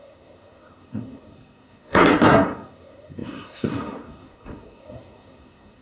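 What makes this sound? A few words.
knife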